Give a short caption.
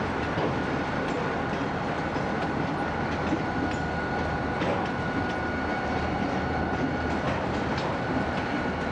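Several Southern Pacific diesel-electric freight locomotives rolling slowly past, their engines running steadily with a high whine. Wheels click over the rail joints.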